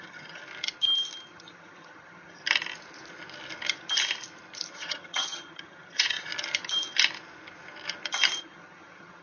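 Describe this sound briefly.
Coins fed one after another into a wooden self-sorting coin bank, running down its slanted ramp and dropping into small glass jars, each landing with a bright ringing clink.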